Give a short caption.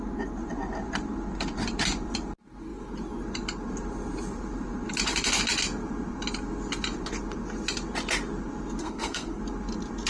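Small clicks and rattles of hard 3D-printed plastic parts as a phone is fitted and clamped into a tripod phone holder.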